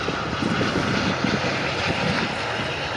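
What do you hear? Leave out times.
Boeing 757 jet engines heard as the airliner passes.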